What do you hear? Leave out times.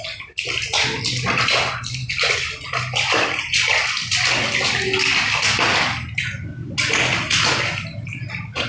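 A baby splashing the water in a plastic tub with its hands.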